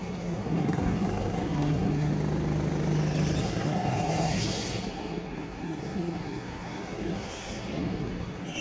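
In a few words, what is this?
go-kart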